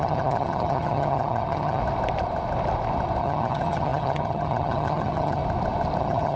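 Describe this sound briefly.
Steady rush of wind and tyre noise picked up by a camera mounted on a road bike's handlebars while riding at speed on a wet road.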